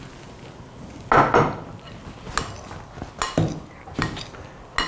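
Metal spoon clinking against a glass mixing bowl while tossing boiled sweet corn kernels in cornstarch. There is a series of irregular clinks that begins about a second in, and the first is the loudest.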